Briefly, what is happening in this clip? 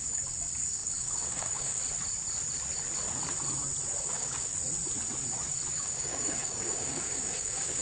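A steady, high-pitched chorus of insects in the vegetation, with a faster pulsing trill just beneath it. Faint splashing comes from people wading in the shallow water.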